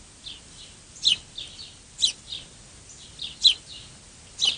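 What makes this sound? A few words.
songbird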